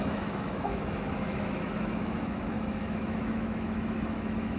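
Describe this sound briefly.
Volvo EC700B excavator's big six-cylinder diesel engine running steadily under hydraulic load, with a deep hum that rises and falls slightly in pitch as it works.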